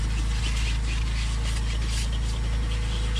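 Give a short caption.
Shop vacuum running with its crevice tool drawn over the floor carpet, bringing short hissing bursts of suction, over a steady low machine drone.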